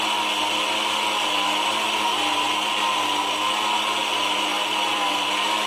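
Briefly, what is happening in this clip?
Orpat 1600-watt steel-bush blender running steadily at full speed while grinding dry rice into powder: a loud motor whine with a gritty hiss.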